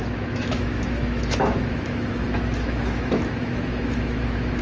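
Two sharp metal clinks over a steady low hum: a loud one about one and a half seconds in and a fainter one a couple of seconds later, as the front hitch parts of a riding mower's deck are handled.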